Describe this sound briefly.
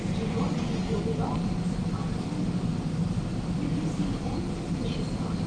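Interior running noise of a Bombardier Movia C951 metro train as it leaves the station and runs into the tunnel: a steady rumble with a low hum.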